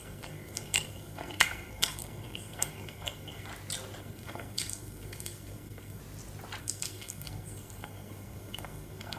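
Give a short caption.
Close-miked chewing and biting of a chicken lollipop, with short sharp mouth clicks scattered throughout.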